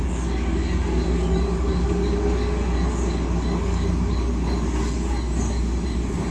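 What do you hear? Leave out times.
Backyard ambience: a steady, rapidly repeating high chirp like an insect's.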